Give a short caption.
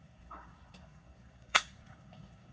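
Pieces of green bamboo knocking and clacking against each other as they are laid on the ground.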